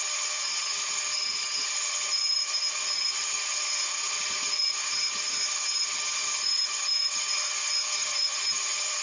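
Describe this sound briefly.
Belt grinder running at speed with a steady whine, grinding the steel of a double-bit axe head against the abrasive belt.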